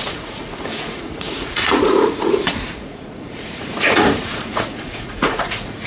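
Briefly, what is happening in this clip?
Scattered clicks and knocks of things being handled in a small room, like drawers or doors being worked.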